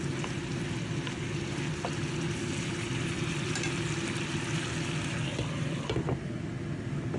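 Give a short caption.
Potato, pumpkin and chicken sizzling as they are stir-fried in a hot pan, over a steady low hum.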